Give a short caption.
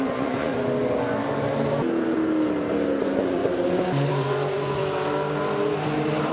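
Porsche 962C Group C race car's twin-turbocharged flat-six engine heard over several passes, its note falling in pitch as it goes by and rising again as it accelerates. The sound jumps abruptly several times where clips are joined.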